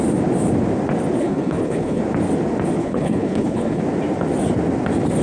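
Chalk writing on a blackboard, faint: short scratchy strokes, some in quick runs, with sharp ticks as the chalk meets the board.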